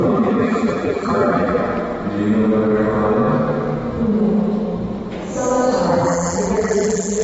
Strada Izvor, București, Romania - exhibtion in the center for contemporary art
Ambience inside the exhibition with Gary Hills and Popilotti Rist pieces